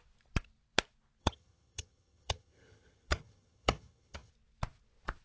Sound effects > Human sounds and actions
Real hand slaps palm hit body arm touch Humdrum
Natural sound of an arm being touched.